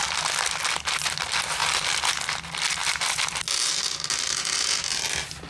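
Plastic bag of plastic pearl beads crinkling as it is handled and shaken, with the beads rattling in many small clicks as they are poured out onto the table; loudest about three and a half seconds in.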